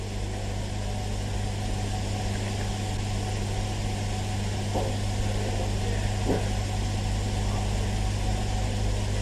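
Steady low electrical hum with an even hiss, the background noise of the broadcast recording between verses, with two faint ticks about halfway through.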